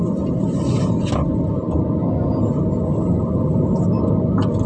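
Low, steady rumble of road traffic and an idling car heard from inside the cabin while stopped, with a couple of faint clicks, one about a second in and one near the end.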